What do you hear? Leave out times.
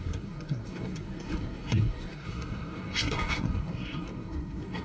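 Plastic dashboard trim and wiring being handled and pressed back into place: scattered clicks, knocks and rustles.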